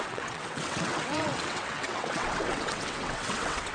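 Small waves washing on a rocky shore, with one short arched call from a Pacific gull about a second in. Wind starts buffeting the microphone about halfway through.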